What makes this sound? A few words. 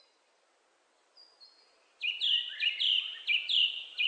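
bird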